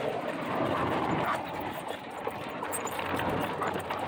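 Dogs trotting on a gravel dirt road, their paw steps falling in a rough rhythm, with one brief louder sound about one and a half seconds in.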